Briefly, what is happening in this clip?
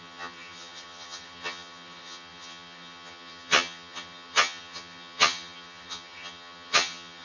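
Machete strokes on green bamboo.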